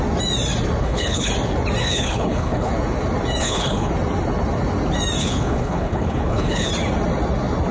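A bird giving six short, high calls, each sliding downward, spaced unevenly about one to one and a half seconds apart, over a steady low background rumble.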